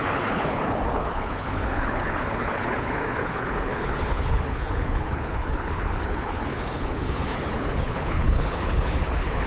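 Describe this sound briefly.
Jet airliner turbofan engines running with a loud, steady rush and low rumble.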